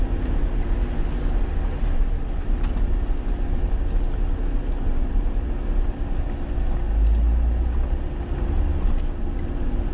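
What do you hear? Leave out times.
Jeep Wrangler driving up a dirt off-road trail, heard from inside the cabin: a steady low engine and road rumble with a few sharp knocks and rattles from the rough ground.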